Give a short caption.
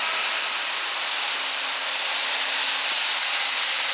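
Road traffic: a lorry driving away.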